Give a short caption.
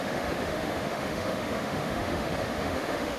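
Rushing of fast river rapids, a steady spread of water noise, with low gusts of wind buffeting the microphone.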